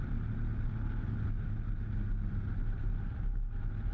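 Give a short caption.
Motorcycle engine running at steady road speed, with wind and road noise rushing over the mount-mounted camera. The engine note rises and falls gently now and then.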